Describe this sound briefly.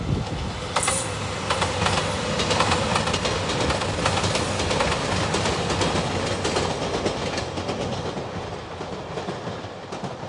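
JR Shikoku 2700 series diesel express train of four cars passing, its wheels clattering over the rail joints.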